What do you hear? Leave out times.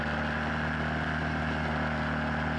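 BMW F800GS parallel-twin engine running under way, its pitch rising and falling as the bike is ridden through the bends.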